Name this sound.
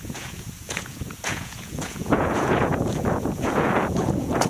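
footsteps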